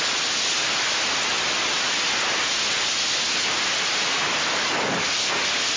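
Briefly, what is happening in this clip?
Steady rush of freefall wind over a skydiving camera's microphone, an even hiss.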